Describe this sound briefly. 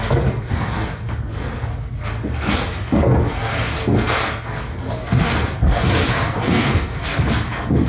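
A person moving about on a concrete floor: scattered footsteps and short knocks.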